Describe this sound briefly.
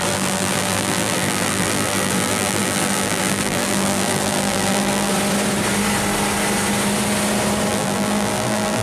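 A 115-horsepower outboard motor on a 17-foot bay boat pulling away.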